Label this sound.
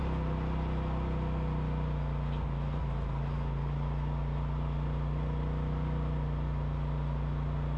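UTV engine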